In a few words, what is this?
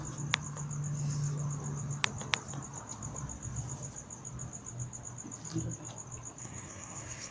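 cricket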